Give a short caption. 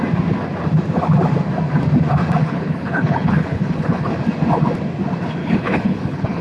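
Empty coal cars of a freight train rolling past, their steel wheels running on the rails with a steady rumble and irregular knocks and rattles.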